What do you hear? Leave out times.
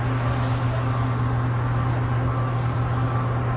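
Steady low drone of an idling engine or generator, an unbroken hum with overtones.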